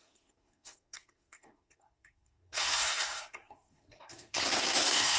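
Power impact wrench run in two short bursts to undo a bolt. The second burst is louder and longer, and a few light clicks of tool handling come before it.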